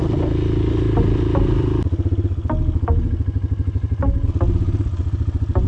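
Motorcycle engine running steadily under way on a rough dirt road, with scattered short clattering knocks. The engine note shifts about one and a half seconds in.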